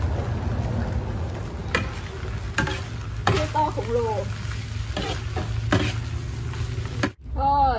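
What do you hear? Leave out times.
Oversized metal spatula stirring and scraping fried rice around a wok on the fire, over a steady sizzle, with several sharp scrapes and knocks of metal on metal.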